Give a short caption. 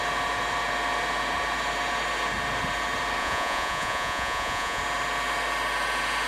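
Electric heat gun running steadily, a fan rush with a steady motor whine, shrinking heat-shrink tubing over a crimped battery cable lug.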